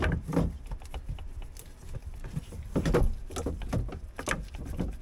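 Knocks, clunks and scraping as a starter motor is pushed and worked into its seat in a Kawasaki jet ski engine block, its rubber seals oiled to ease it in. The heaviest clunk comes a little past three seconds in.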